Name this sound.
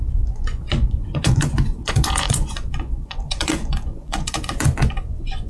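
plastic parts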